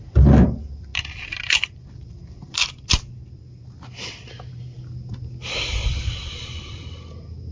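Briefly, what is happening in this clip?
Metal clicks and clacks of a Rock Island Armory TAC Ultra 10mm 1911 pistol being handled.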